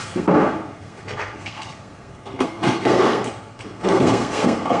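Cardboard shipping box being handled and opened on a workbench. A sharp knock comes about half a second in, followed by scraping and rustling of cardboard and packing tape.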